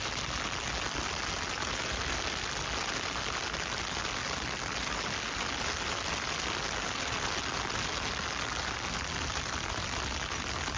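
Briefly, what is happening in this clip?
Steady rain falling, an even hiss of drops.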